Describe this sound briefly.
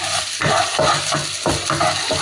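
Wooden spatula stirring ground spice paste in hot oil in a wok.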